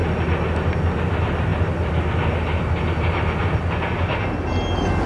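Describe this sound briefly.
Freight train cars rolling on the rails: a steady rumble with wheel clatter.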